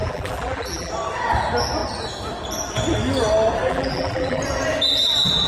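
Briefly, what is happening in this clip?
Basketball bouncing on the hardwood court of a large gym, under the chatter of spectators in the stands.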